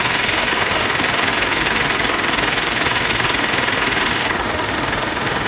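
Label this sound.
engine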